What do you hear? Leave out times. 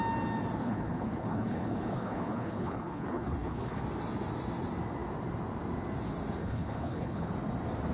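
NJ Transit Multilevel double-deck coaches rolling past close by, a steady rumble of steel wheels on rail. Short high-pitched wheel squeals and hisses come and go several times.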